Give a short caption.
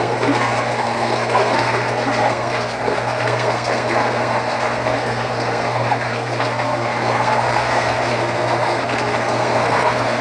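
Spa pump running through a timed 10-minute cycle: water circulating and trickling steadily over a constant low motor hum.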